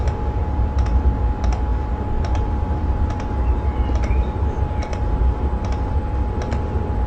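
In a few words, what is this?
clicks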